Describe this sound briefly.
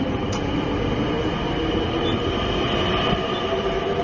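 NS Sprinter New Generation electric multiple unit pulling away, its traction motors whining steadily upward in pitch as it gathers speed.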